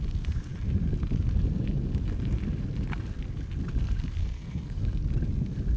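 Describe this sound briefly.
Wind buffeting the microphone of a camera on a moving bicycle, a loud steady rumble. Over it are scattered crunches and rattling clicks from the tyres on the loose gravel trail and the shaking bike.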